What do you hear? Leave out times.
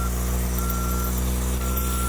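A heavy vehicle's engine running steadily.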